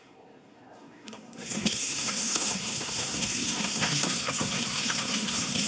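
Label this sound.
water tap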